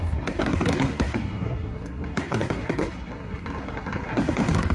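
Fireworks bursting in quick clusters of bangs and crackles, three volleys about two seconds apart over a steady rumble.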